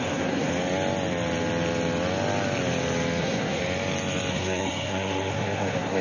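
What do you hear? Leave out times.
Two-stroke backpack brush cutter engine running, its pitch rising and falling as the throttle is worked.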